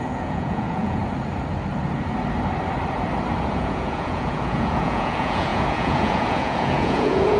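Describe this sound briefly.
London Underground 1995 stock Northern line train arriving at a tube platform.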